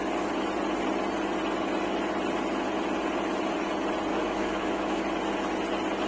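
A steady, even hum with no breaks or separate strokes.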